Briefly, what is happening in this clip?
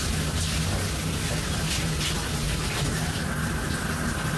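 Shower running: a steady spray of water splashing onto a person and the tiled floor of a small shower stall, with brief splashes as the body is scrubbed and rinsed.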